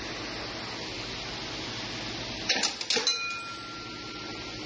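Several sharp metallic clinks in quick succession about three seconds in, the last ringing on briefly with a clear tone, over a steady background hum.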